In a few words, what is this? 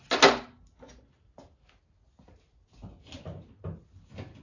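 sockets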